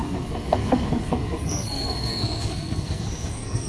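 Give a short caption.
Electric multiple-unit (EMU) suburban train approaching and passing close by at speed.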